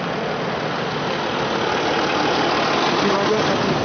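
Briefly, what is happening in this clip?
A car driving slowly up a driveway, a steady tyre-and-engine noise that grows gradually louder as it approaches. Faint voices and a few footstep-like clicks come first.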